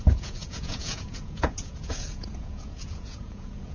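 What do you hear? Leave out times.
A kitchen knife cuts through rolled jam pastry and taps on a wooden cutting board.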